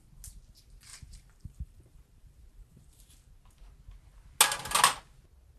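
Metal kebab skewers clattering together about four and a half seconds in, a short loud rattle in two quick parts. Before it come faint clicks of chicken pieces being slid off a skewer.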